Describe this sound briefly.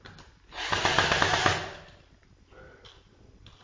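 Stanley cordless drill driving a screw into a chrome wall fitting in repeated bursts.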